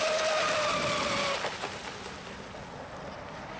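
Radio-controlled speedboat's motor running at speed, a steady high note over a hiss that slides slightly lower and then drops away about a second in, leaving a quieter sound; the note comes back faintly near the end.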